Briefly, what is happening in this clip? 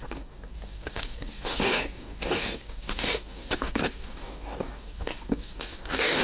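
Close-miked eating of a soft bread roll coated in pork floss with a creamy filling: wet bites, chewing and lip smacks, coming as irregular short clicks.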